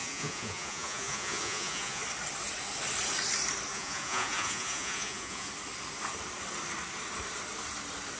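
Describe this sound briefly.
Vintage 1970 slot cars and an electric model train running on their tracks: a steady hiss of small motors and wheels with no clear tone.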